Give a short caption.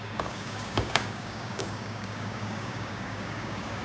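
Lenovo ThinkPad T16 Gen 1 laptop being turned over and set down on a desk: a few light knocks of the chassis against the desk.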